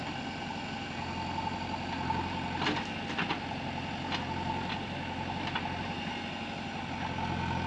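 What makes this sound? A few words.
backhoe loader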